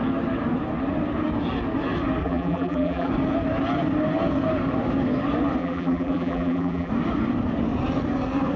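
Several tunnel-hull racing outboards running at full throttle as they pass, their engines blending into one steady, high drone that wavers slightly in pitch.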